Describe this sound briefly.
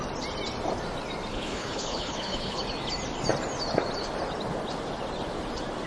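Outdoor ambience: a steady background rush with small birds chirping throughout in quick runs of short, falling notes.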